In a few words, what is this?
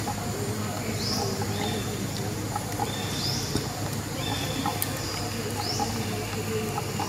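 animal call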